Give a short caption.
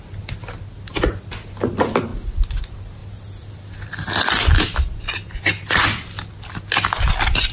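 Soft modelling clay being squeezed, stretched and torn apart by hand, giving irregular sticky crackles, clicks and tearing sounds.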